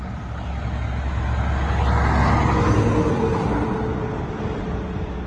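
A diesel semi-truck hauling a dump trailer drives past: engine and tyre noise swell to a peak about two and a half seconds in, then fade as it moves away.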